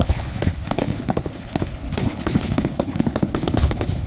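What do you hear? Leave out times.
Fireworks display.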